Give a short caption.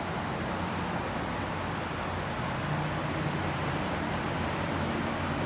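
Steady noise of freeway traffic below, tyres and engines blending into a continuous hum.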